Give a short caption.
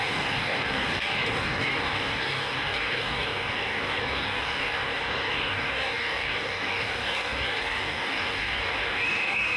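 Track-renewal train's machinery and engines running steadily, with a few sharp metallic knocks and one brief high-pitched tone.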